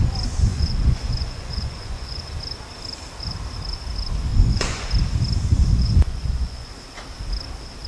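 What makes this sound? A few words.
insects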